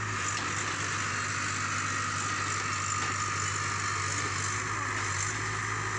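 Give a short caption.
JCB JS81 tracked excavator's diesel engine running steadily as it digs, with a steady high whine over the engine note.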